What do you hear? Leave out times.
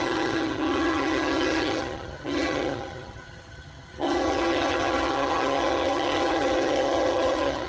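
Diesel locomotive's five-chime air horn (Nathan K5HL) sounding the grade-crossing signal.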